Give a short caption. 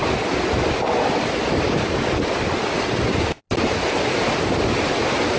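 Cyclone-force wind and rough surf.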